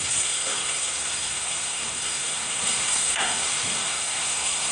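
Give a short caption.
Potato fries deep-frying in hot oil in a steel pot.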